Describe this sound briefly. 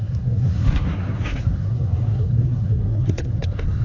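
A small boat's motor running steadily with a low drone, and a few light knocks on the deck.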